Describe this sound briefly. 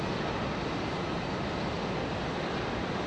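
Jet engines of a taxiing Airbus A330-300 at low thrust: a steady rushing noise with a faint high whine.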